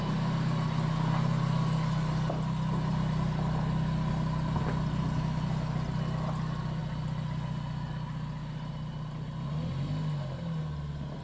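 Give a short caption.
Dodge Stratus engine and exhaust running.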